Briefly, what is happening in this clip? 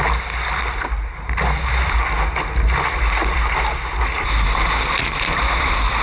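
Water rushing and splashing along a Boyer Mk4 A Class catamaran's hull as it sails upwind at speed, with wind buffeting the microphone. Frequent sharp hits of spray and chop break through the steady rush.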